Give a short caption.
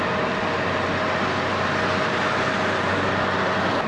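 Fire engines running at a building fire, their engines and pumps making a steady rumble with a constant hum, mixed with the hiss of water jets.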